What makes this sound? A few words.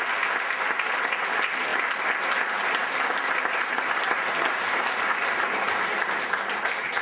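applause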